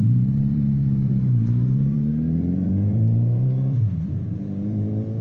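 Motorcycle engine revving, its pitch climbing steadily, then breaking off about four seconds in and climbing again.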